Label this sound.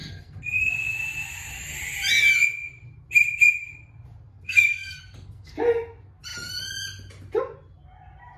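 cockatiel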